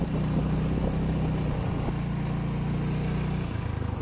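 TVS Ntorq scooter's single-cylinder engine running steadily while riding along; the engine note drops about three and a half seconds in as the throttle eases off.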